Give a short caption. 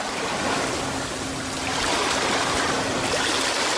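Ocean surf washing onto a beach, fading in after a brief silence and swelling in slow surges.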